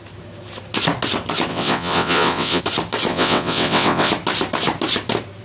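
A deck of oracle cards being shuffled by hand: a quick, continuous run of card flicks starting about a second in and stopping shortly before the end.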